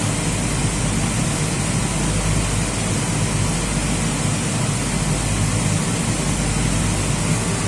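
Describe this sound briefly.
Steady hum and rushing air noise inside an enclosed Ferris wheel gondola, mostly low-pitched, with no distinct events.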